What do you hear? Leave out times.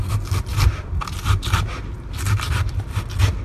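A knife cutting and scraping through watermelon flesh on a plastic cutting board.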